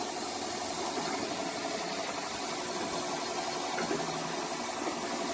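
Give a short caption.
PM315 CNC saw blade polishing machine running: a steady motor hum with several held tones over a dense hiss of abrasive polishing on a steel saw blade.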